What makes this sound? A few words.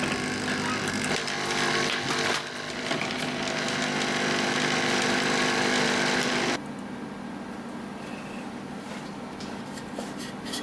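hot air gun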